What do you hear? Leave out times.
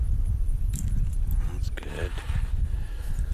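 Wind buffeting an outdoor microphone: a loud, uneven low rumble with no clear rhythm.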